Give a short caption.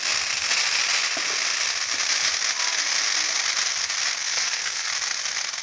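Ground fountain firework spraying sparks with a steady, loud hiss and crackle.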